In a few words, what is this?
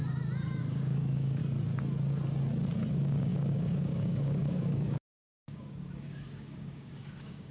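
vehicle engine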